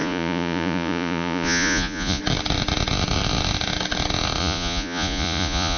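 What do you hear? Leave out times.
MIG welding arc from a Parweld XTM 211Di inverter welder, crackling steadily as a bead is laid at raised amperage for deeper penetration. Two brief arc strikes come first.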